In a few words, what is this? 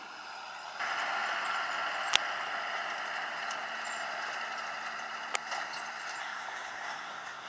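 tractor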